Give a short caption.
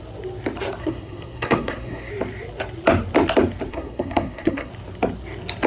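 Homemade Elmer's glue slime, made with baking soda and contact lens solution, being squeezed and poked by hand in a plastic container, giving irregular wet clicks and pops.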